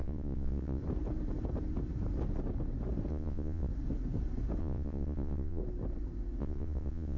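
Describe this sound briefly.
Wind buffeting a camera microphone mounted outside a van driving along a highway, over a steady rumble of road and engine noise.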